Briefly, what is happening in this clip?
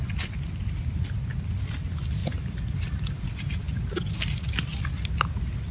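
Long-tailed macaque chewing food, small crackly clicks and crunches, over a steady low rumble.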